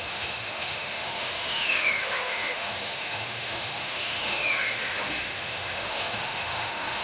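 Kitten meowing twice, thin high cries that fall in pitch, over the steady hiss of a hand shower spraying water into a bathtub. The meows are those of a frightened kitten being bathed.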